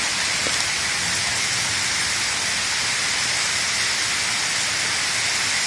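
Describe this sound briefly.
Steady rain falling.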